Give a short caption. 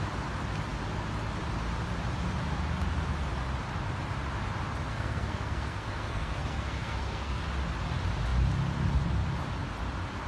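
Steady road traffic noise, with low wind rumble on the microphone.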